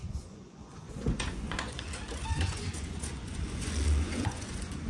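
A vehicle's low rumble with scattered knocks and clatter, swelling louder about four seconds in.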